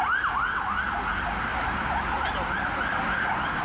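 Emergency vehicle siren in a fast yelp, about four rising-and-falling sweeps a second, fading away over the first three seconds, over a steady rumble of road traffic.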